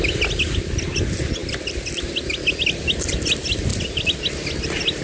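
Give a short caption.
Birds calling in many short, quickly repeated high notes, over a low, uneven rumble.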